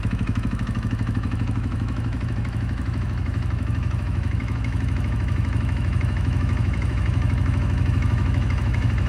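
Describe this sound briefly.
A KTM EXC-F 450 enduro bike's single-cylinder four-stroke engine idling steadily through an Akrapovič exhaust.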